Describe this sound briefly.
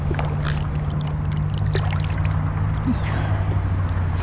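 Lake water sloshing and splashing right at a camera held at the surface.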